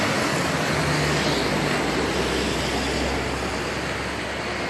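Street traffic: a passing motor vehicle's engine, loudest a second or two in and then slowly fading, over steady road noise.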